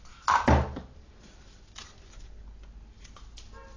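Paint cups and plastic bottles being handled on a worktable: two sharp knocks about half a second in, then scattered small clicks and taps.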